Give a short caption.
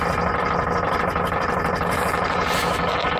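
Refrigerator compressor, repurposed as an air compressor, running steadily: a continuous hum with a fine rattle as it pumps air into a converted gas-cylinder receiver tank.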